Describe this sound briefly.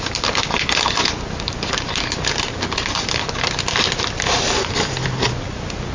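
Clear plastic bag crinkling in irregular crackles as hands handle it and pull out the cardboard token sheets and cards packed inside.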